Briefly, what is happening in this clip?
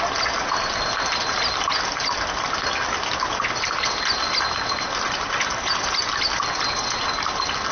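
Water trickling and dripping: a steady hiss of running water full of small droplet plinks.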